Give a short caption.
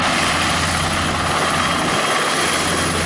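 NH90 military helicopter running on the ground, its twin turboshaft engines and rotors turning: a steady loud rush of rotor and engine noise with a high turbine whine.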